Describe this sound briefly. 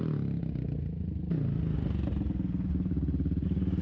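Yamaha Raptor 700R ATV's single-cylinder engine running through an aftermarket Monster exhaust, ridden at low speed.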